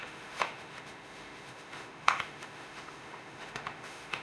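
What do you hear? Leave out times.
A sheet of origami paper crackling as it is folded and creased by hand: a series of short, sharp crackles at irregular intervals.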